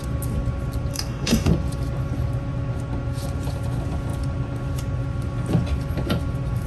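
Light clicks and knocks from hand work in a car's engine bay as the air-injection check valves and hoses are worked loose, over a steady background hum. The most distinct knocks come about one and a half seconds in and again about five and a half seconds in.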